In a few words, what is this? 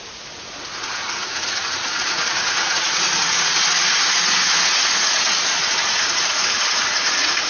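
model train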